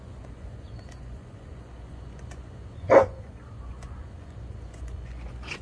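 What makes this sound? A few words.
dog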